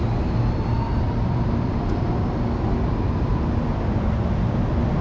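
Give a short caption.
Steady loud rumble of electric commuter trains and traffic at a busy rail station.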